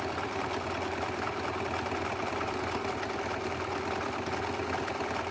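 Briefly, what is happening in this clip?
Singer 1507 electric sewing machine running at a steady speed, its motor humming and needle mechanism clattering as it sews a dense satin stitch through a thick fold of eight layers of fabric.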